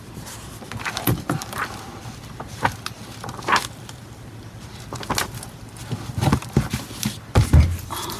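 Handling an old cloth-bound hardcover book: soft paper rustles and small taps as it is opened and its pages are turned. Near the end it is set down on the countertop with a short thud, the loudest sound.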